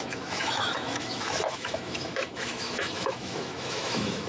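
Sheets of paper being handled: irregular light clicks and rustling, with a few sharper ticks about every half second to second.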